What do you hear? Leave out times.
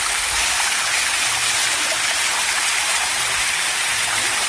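Small waterfall running in thin streams down a rock face into a creek, a steady rushing trickle.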